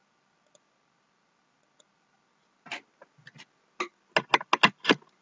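Clicks of a computer mouse and keyboard: a few scattered single clicks, then a quick run of about six clicks around four to five seconds in.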